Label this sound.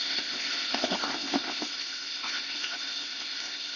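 body movement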